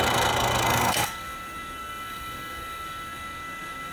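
The acoustic guitar's last chord dies away for about a second and is cut off by a sharp click. A quiet room tone follows, with a faint steady high whine.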